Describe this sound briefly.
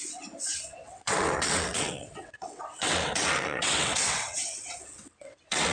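A ceramic wall tile being tapped and pressed into its bed of cement mortar. Runs of sharp knocks come in four bursts with short pauses between them.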